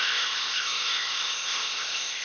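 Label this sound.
saw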